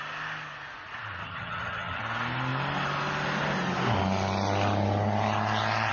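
Ford F-series pickup's engine revving hard as the truck churns through snow on rubber track conversions. The pitch climbs for a few seconds, drops suddenly about four seconds in, then holds high.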